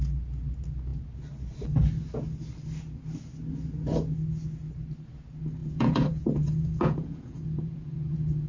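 Metal tweezers clicking and scraping while pulling loose shed skin off a bearded dragon's belly: a few short sharp clicks, about one and a half, three and a half, five and a half and six and a half seconds in, over a faint steady hum.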